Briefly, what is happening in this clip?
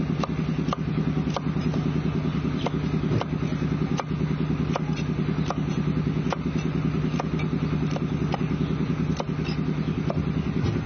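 Steady low motor drone.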